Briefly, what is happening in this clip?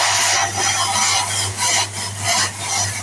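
A metal spoon scraping round a small stainless-steel saucepan, stirring ground coffee into boiling water.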